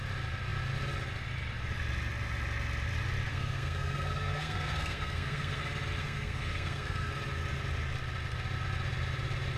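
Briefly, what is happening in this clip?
Snowmobile engine running at low speed as the sled cruises slowly.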